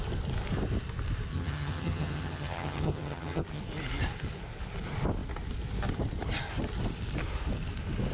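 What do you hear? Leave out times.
Wind buffeting the microphone of a camera riding along with a cyclocross bike at race pace: a constant low rumble, with frequent short knocks and rattles from the bike over rough ground.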